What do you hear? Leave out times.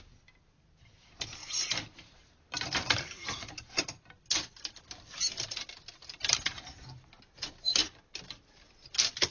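Clothes hangers in a closet, clicking and clinking against each other in irregular bursts, with some short scrapes among the clicks.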